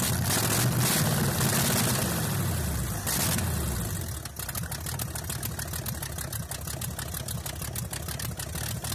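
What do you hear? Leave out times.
Cold start of a V8 engine on open tube headers.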